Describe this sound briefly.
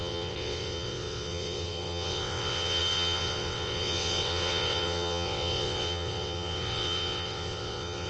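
MiG-21 Bison's Tumansky R-25 turbojet running at taxi power.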